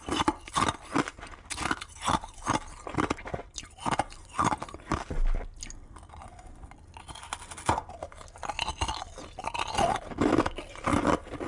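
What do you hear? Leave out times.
Crunching, chewing-like sounds.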